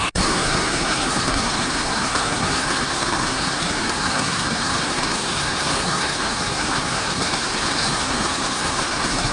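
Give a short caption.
Steady rush of running water, like a stream.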